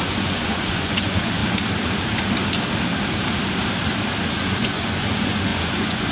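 Insects chirping in short, repeated high trills that come and go over a steady outdoor hiss, with a few faint clicks.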